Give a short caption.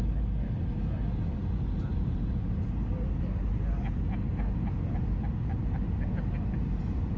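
Cabin noise of an Airbus A319 airliner descending: the steady, loud rumble of the jet engines and the air rushing past the fuselage, heard from a window seat over the wing, with a faint steady hum held above it.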